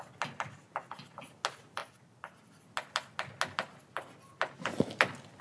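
Chalk on a blackboard as words are written: an irregular run of sharp taps and short scrapes, a few each second.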